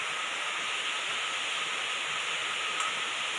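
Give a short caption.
Steady rushing background noise with a faint constant high whine.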